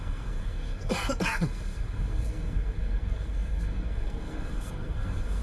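Subaru's engine and tyres rumbling steadily, heard from inside the cabin, while it drives through deep snow. About half a second in there is a short vocal outburst.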